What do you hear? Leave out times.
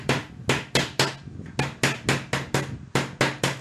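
Ball-peen hammer striking a powder-coated steel sheet strip.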